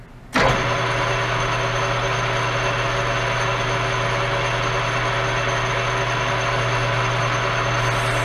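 Metal lathe's spindle switched on about half a second in, then running steadily at about 520 RPM: a loud, even hum with several steady tones.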